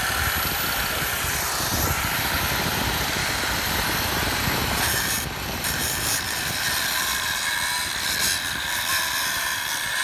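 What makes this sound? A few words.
angle grinder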